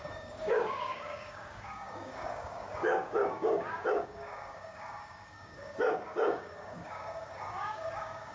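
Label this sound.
dog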